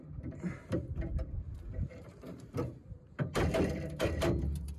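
Ratchet wrench clicking while working a rusted tow bar bolt: a few scattered clicks, then a quick run of loud clicks, about six or seven a second, starting about three and a half seconds in.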